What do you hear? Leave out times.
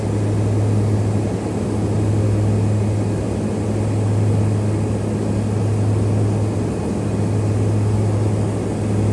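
Harbin Y12E's twin turboprop engines and propellers droning inside the cabin during descent.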